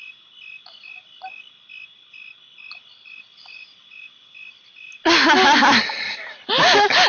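Crickets chirping in an even, pulsing rhythm over a steady high trill. About four and a half seconds in, loud bursts of a person's voice without words break in, rising and falling.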